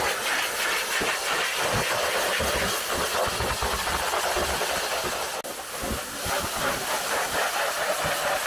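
Pressure-washer water spray: a steady hiss with uneven low rumbling underneath, dipping briefly about five and a half seconds in.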